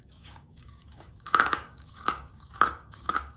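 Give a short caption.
A person chewing a piece of crunchy, gritty baked Mexican clay pot close to the microphone: a bite.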